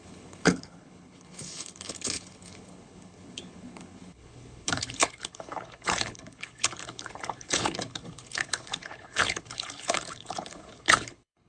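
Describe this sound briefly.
Bubbly slime being stretched and pulled apart by hand, a dense crackle of popping air bubbles.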